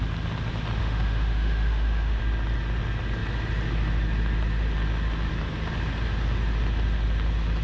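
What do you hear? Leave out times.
Steady heavy rain falling and pattering on hard surfaces, with a deep steady rumble underneath.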